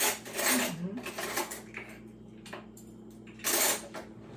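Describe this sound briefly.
Dishes and metal cutlery clattering.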